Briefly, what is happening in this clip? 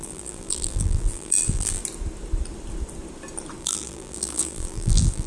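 Close-up eating sounds: chewing and wet mouth noises, with sharp clicks of a metal spoon against the plate and teeth.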